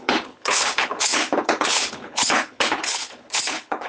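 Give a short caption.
AR-style 6.5 Grendel rifle's action worked by hand over and over.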